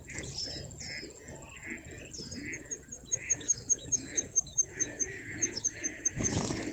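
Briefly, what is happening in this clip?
Nestlings begging with faint, quick, high chirps in repeated runs.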